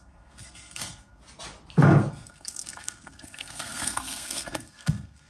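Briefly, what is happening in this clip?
Raw meat being handled by hand on a wooden board.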